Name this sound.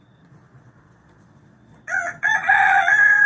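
rooster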